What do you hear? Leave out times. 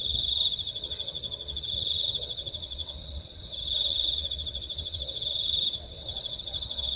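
Night insect chorus: crickets trill with a steady high tone and repeated short chirps.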